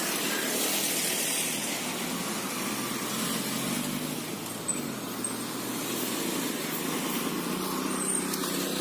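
Small motor scooters and cars passing close by, their engines running and rising and falling in pitch as they go.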